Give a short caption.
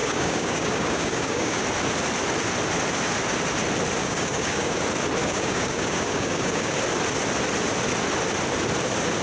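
Steady, unbroken rushing noise at an even level, with no speech and no distinct events.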